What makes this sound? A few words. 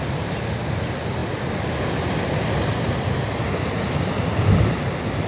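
ocean surf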